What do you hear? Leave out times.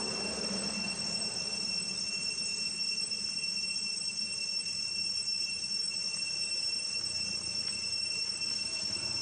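Steady, high-pitched insect drone made of two even tones.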